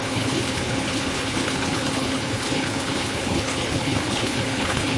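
Chicken pieces sizzling in oil in a nonstick frying pan, a steady hiss, with a faint steady hum underneath.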